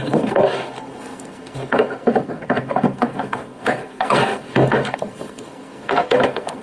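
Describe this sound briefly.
Pliers gripping and working wire staples out of the particle-board end of a drawer side: irregular metal clicks and scrapes, with sharper knocks as the drawer and a wooden block shift on the table.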